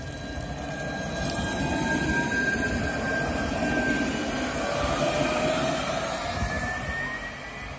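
Alstom Citadis 302 tram passing close by: electric traction whine with tones that glide upward in pitch, over wheel-on-rail rumble that swells in the middle and fades away near the end.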